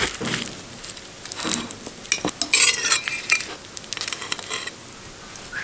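Metal knife and serving spatula clinking and scraping against a cut-glass plate as a piece of crisp baklava is cut and lifted. There are a few light, sharp clicks, most of them between about two and three and a half seconds in.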